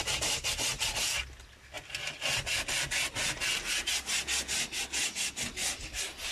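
Hand sanding: rapid back-and-forth rubbing strokes, about six a second. A run of about two seconds, a short pause, then a longer run that fades out near the end.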